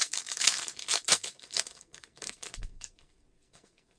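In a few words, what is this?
card pack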